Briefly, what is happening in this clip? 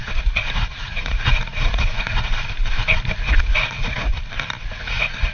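Trek Slash full-suspension mountain bike ridden down a dirt trail: tyres rolling over dirt and roots, with the bike rattling and clicking over the bumps under a steady rumble of riding noise.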